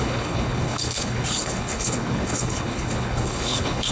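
Small scissors snipping a leafy tomato stem: two sharp snips close together about a second in, then faint rustling of leaves, over a steady low hum.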